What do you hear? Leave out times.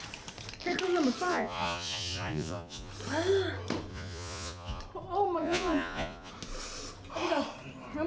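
People's voices making wordless murmurs and groans, the bending pitch of moaning rather than words. A few sharp clicks of handling come in between.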